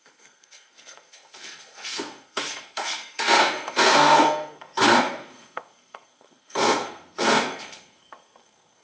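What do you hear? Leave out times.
A screw being turned by hand with a screwdriver into the plastic caster mount of a shop vac base.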